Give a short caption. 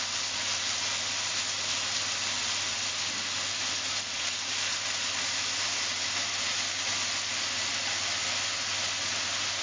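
Minced chicken sizzling as it stir-fries in sesame oil in a frying pan.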